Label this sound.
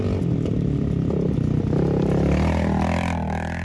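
ATV engine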